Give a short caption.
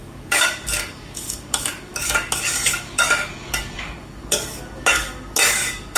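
Metal mixing bowl being scraped and knocked as shredded cabbage-and-carrot slaw is emptied from it into a plastic container.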